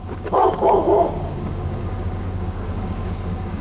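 A large dog barking three times in quick succession about half a second in, over the steady low hum of the pickup truck's engine.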